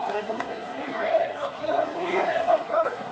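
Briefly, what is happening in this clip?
Several voices calling and shouting over one another, players and spectators at a water polo game, with no single clear talker.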